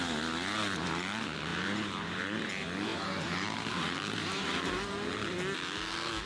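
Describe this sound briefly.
Several motocross bike engines revving as they race, the pitch rising and falling over and over as the throttle opens and closes.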